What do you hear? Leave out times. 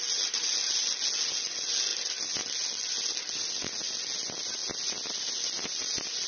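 Parkside PIFDS 120 B2 flux-core wire welder arc welding at dial setting 2, the arc crackling and hissing continuously as the bead is laid.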